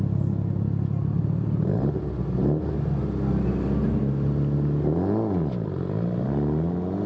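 Competition car engine running steadily, then revving up and dropping back once a little past halfway, and then pulling away with its pitch climbing steadily as it accelerates.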